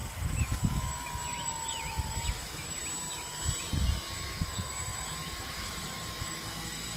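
Distant electric RC model aircraft (Nanous Sukhoi with a 400-size motor) hovering nose-up: a thin, steady motor-and-propeller whine that wavers slightly in pitch. Wind buffets the microphone in low gusts, strongest about four seconds in.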